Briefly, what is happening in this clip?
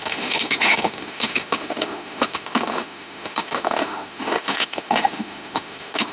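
Wooden boards handled on a wooden workbench: scattered light knocks, taps and rubs as they are picked up, slid and set down.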